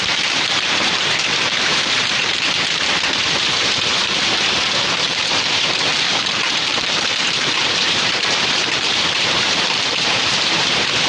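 Hailstorm: hail and heavy rain falling, a steady hiss broken by many sharp ticks of hailstones striking.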